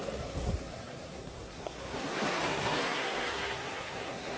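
Ocean surf washing onto a beach, swelling a little about two seconds in, with some wind on the microphone.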